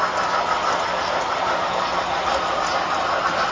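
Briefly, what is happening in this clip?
Tinplate toy electric trains running on metal track: a steady metallic rolling rumble and motor whir.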